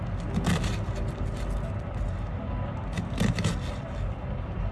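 Chef's knife chopping a red onion on a bamboo cutting board: a quick run of knife taps against the board a little under a second in, and another at about three and a half seconds.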